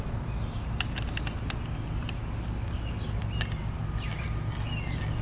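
A steel L-shaped handle rod is picked up off a plywood bench with a short scrape, then fitted into the top of an aluminum shaft with a few light metal clicks. Birds chirp faintly in the later part, over a low steady hum.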